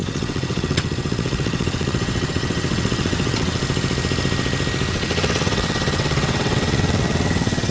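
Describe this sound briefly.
A motor vehicle's engine going past.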